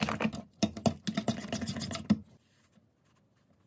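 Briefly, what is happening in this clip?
Kitchen utensils clicking and scraping while a garlic-bread spread is made: a few light clicks.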